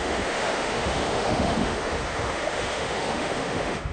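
Small waves washing onto a sandy beach: a steady hiss of surf that cuts off suddenly near the end.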